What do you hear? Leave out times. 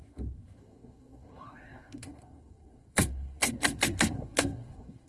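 Pneumatic coil roofing nailer firing nails through asphalt shingles.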